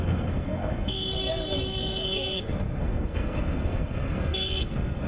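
Motorcycle on the move with steady engine and wind rumble. A vehicle horn sounds one long blast of about a second and a half, then a short toot near the end.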